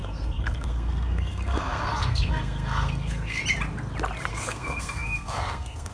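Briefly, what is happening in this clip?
Poultry calling: short clucks and peeps from ducklings and chickens, on and off, over a low rumble.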